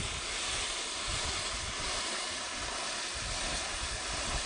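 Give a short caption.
Garden hose spray nozzle hissing steadily as water sprays into a plastic bucket of chicken and rabbit manure, churning it up.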